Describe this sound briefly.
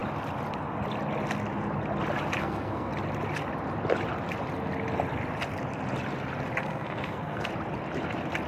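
Water slapping and splashing against an inflatable kayak, many small clicks of it, over the steady hum of highway traffic.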